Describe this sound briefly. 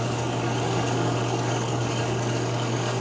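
Drill press motor running with a steady hum while a small bit drills through a short length of 1/2-inch PVC pipe held in a drill-press vise.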